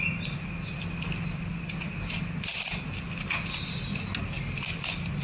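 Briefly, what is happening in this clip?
Plastic 9×9 speed cube being turned by hand: its layers click and clack in irregular bunches.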